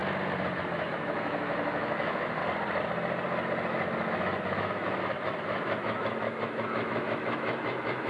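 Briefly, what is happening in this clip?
Turbocharged diesel engine of a Case IH Pro Stock pulling tractor running flat out under heavy load as it pulls the sled down the track.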